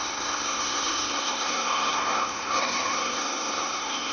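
Chisel scraping a bead into a wooden spindle spinning on a Shopsmith lathe: a steady, loud rasping cut over the hum of the running machine.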